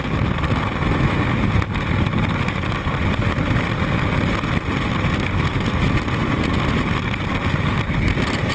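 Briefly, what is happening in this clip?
Freefall wind rushing over a helmet camera's microphone in a skydive.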